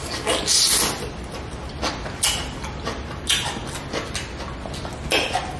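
Close-miked eating of snow crab legs: a wet, sucking slurp about half a second in, then a string of sharp clicks and smacks from chewing and picking at the crab shell.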